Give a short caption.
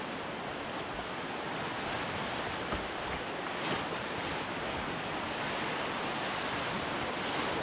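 Whitewater of the Colorado River's Sockdolager Rapid, at about 20,000 cfs, rushing and breaking around a solo canoe running through its waves: a steady loud wash of water noise with a few louder splashes.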